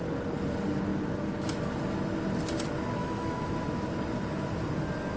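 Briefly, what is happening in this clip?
Steady cabin noise of a jet airliner taxiing: the engines at idle and the hum of the cabin air.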